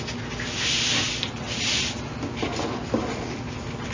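Scissors cutting through a pattern piece and folded laminated cotton: two soft swishing cuts about a second apart, then a few faint clicks.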